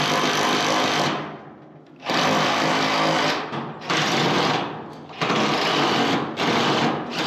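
Cordless drill working on a corrugated steel roofing sheet, running in spells of one to two seconds with short pauses, the longest about one and a half seconds in.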